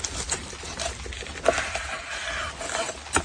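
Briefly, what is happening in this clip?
A knife cutting through a crisp, browned crust of a stuffed meat roll and scraping on a wooden cutting board: faint crackling and scraping in a handful of short bursts.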